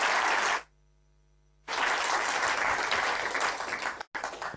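Audience applauding, broken by a gap of about a second near the start and a short break about four seconds in.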